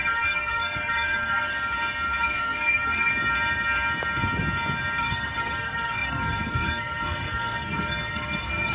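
Railway level-crossing warning bell ringing continuously, a steady clang of several tones, over a low rumble that swells a few times.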